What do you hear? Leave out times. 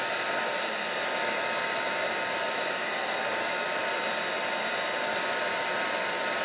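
Handheld electric dryer switched on and blowing steadily, a constant rush of air with a steady motor whine. It is drying wet water-colour paint on paper.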